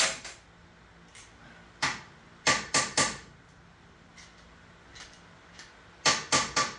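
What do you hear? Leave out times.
Sharp metallic knocks in quick runs of two to five, the loudest with a short ring: hand-tool metalwork on the solar panel frames.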